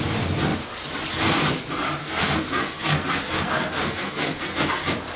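Hand scraper blade scraping water-softened popcorn ceiling texture off the drywall in repeated rasping strokes.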